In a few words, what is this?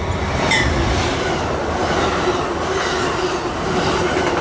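train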